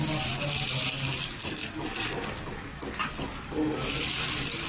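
A steel spoon scooping flour and tipping it into a ceramic bowl: two spells of soft scraping and pouring hiss, with a light click of the spoon a little past the middle.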